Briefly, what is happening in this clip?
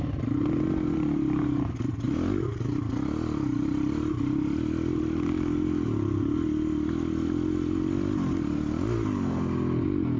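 Four-stroke dirt bike engine running under load, the revs rising and falling again and again as the throttle is worked, with a few short clattering and scraping noises.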